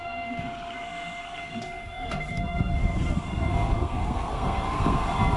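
Former Seibu 5000 series electric train standing at a platform, its equipment giving a steady whine with a few clicks. From about two and a half seconds in, a louder rough rumble and hiss builds up and holds as its doors stand open.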